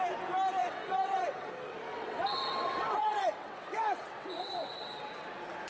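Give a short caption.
Wrestling shoes squeaking on the mat in many short, irregular squeals as two wrestlers scramble, over steady arena crowd noise and voices.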